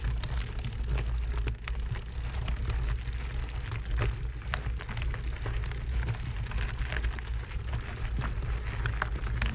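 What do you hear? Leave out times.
Heavy wind buffeting on the microphone, a loud steady low rumble, with many small crackles and clicks throughout.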